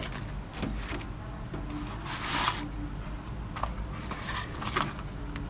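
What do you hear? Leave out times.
Sheets of perforated PVC stretch-ceiling film handled and flexed by hand: faint plastic crinkling and rustling in short bursts.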